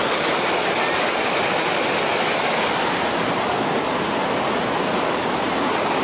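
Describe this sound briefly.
Creek water rushing over rock ledges in a whitewater rapid: a steady, loud rush.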